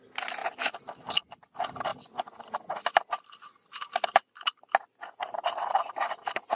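Rusty sheet-metal parts and wire bail of an old Feuerhand hurricane lantern rattling, clinking and scraping as they are handled and taken apart. It comes as rapid runs of clicks with brief pauses between them.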